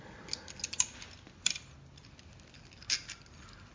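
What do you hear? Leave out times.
Small metal clinks and clicks of spray-gun fittings being handled and tightened: the air regulator, filter and thread adapters knocking together. The clinks are scattered.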